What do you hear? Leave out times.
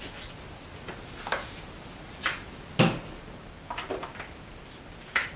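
Scattered knocks and clacks of small pump parts and tools being handled on a workbench, about six in all.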